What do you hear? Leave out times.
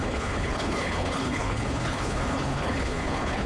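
Steam traction engine running along a road while towing a passenger trailer: a steady, loud running noise of the engine and its rolling wheels, with a dense clatter all through.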